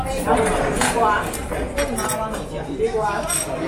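People talking in a busy dining room, with a few light clinks of dishes and utensils.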